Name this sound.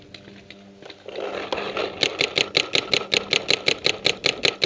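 paintball marker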